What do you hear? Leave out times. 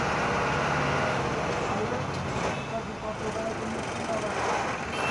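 Inside an Ashok Leyland Stag minibus moving through traffic: its engine running under road noise, with people talking.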